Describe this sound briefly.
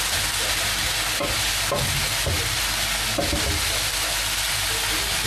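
Pearl couscous and vegetables sizzling in a stainless-steel frying pan while a wooden spatula stirs them, with scattered scrapes and knocks of the spatula against the pan.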